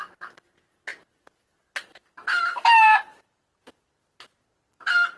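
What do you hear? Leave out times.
Chicken calls.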